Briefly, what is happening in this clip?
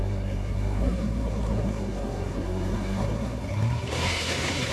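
JCB 3DX backhoe loader's diesel engine running and revving as it works.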